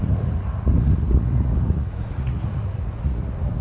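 Low, steady rumble of wind on the microphone, with no distinct events.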